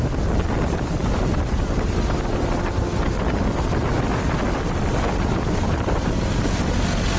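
Speedboat running at speed with its 200 hp outboard motor: a steady rush of wind buffeting the microphone over the churn of the wake.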